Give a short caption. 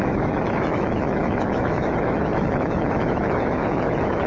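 Dense, continuous barrage of Spring Festival fireworks and firecrackers from many directions at once, blending into a steady rumbling crackle with no single bang standing out.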